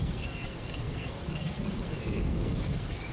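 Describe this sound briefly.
Outdoor nature ambience: birds chirping in quick repeated runs over a steady hiss.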